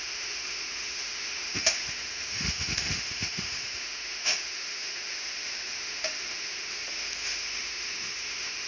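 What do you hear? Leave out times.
Hands plugging wire connectors back into a Riso EZ stencil duplicator: a few sharp clicks.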